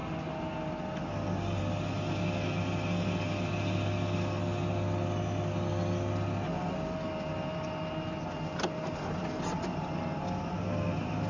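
Heavy snow-clearing machinery's engine running steadily, heard from inside a cab, its low hum easing off partway through and picking up again near the end, with two brief sharp knocks a little under a second apart toward the end.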